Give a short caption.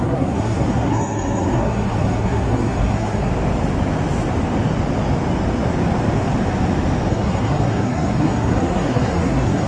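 Steady city street traffic noise.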